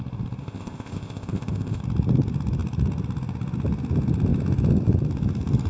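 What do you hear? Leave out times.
Mini tractor's diesel engine running steadily under load as it puddles a flooded paddy field on iron cage wheels.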